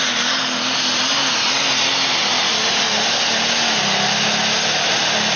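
Turbocharged diesel engine of a New Holland Pro Stock pulling tractor at full throttle, dragging a weight-transfer sled: a loud, steady drone whose pitch wavers, then sinks about three and a half seconds in as the engine labours under the growing load. Near the end the throttle comes off and the note drops, with a high turbo whistle falling away.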